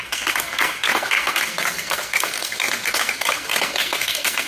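A small crowd of spectators clapping and applauding at the end of a table tennis point, with many quick claps overlapping.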